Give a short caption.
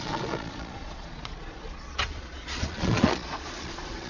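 Boot of a Honda Accord being opened and gone through.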